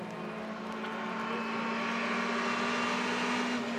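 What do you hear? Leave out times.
Renault Clio RS N3 rally car's naturally aspirated four-cylinder engine pulling hard and changing gear, with tyres squealing.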